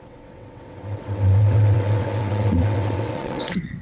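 A person taking a slow, deep breath close to a laptop microphone. It lasts about two seconds, starting about a second in, and comes through mostly as a low rumble.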